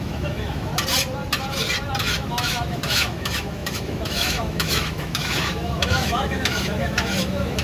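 Cooked biryani being scooped out of a large steel pot with the edge of a steel serving tray: quick scraping, rustling strokes of rice against metal, two or three a second, starting about half a second in, over a steady low hum.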